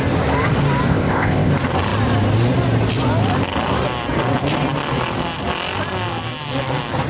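Four-cylinder enduro race cars running on an oval track, a steady engine drone that eases briefly for a couple of seconds before rising again, with people talking nearby.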